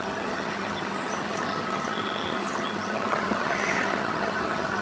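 Open-air river ambience: a steady low hum with a few faint, short bird chirps, and one sharp click a little past three seconds in.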